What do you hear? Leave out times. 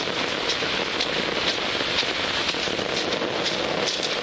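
Heavy summer downpour hissing steadily onto pavement and pebbles, with gusts of wind buffeting the microphone.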